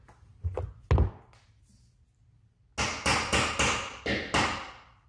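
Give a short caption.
A hammer tapping a metal mounting bracket against a drywall ceiling, knocking it straight.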